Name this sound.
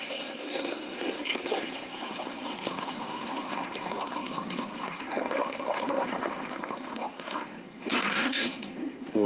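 pouring water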